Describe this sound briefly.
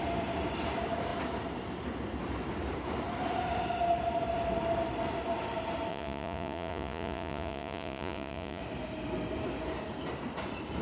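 An R142A New York City subway train moving along the station platform.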